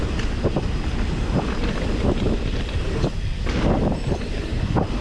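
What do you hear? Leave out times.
Wind buffeting the action camera's microphone as a Canyon Spectral 29 AL 5 mountain bike rolls down a dirt singletrack, with frequent short knocks and rattles from the tyres and bike over rough ground.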